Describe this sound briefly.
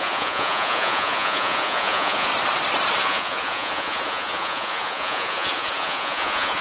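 Dense, steady splashing and sloshing of water as a mass of farmed eels churns over a lump of feed paste in a feeding basket: a feeding frenzy.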